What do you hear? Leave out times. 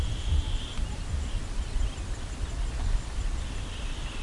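Outdoor ambience: a low rumble of wind on the microphone.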